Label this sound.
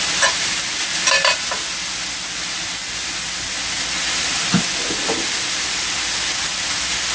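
stir-fry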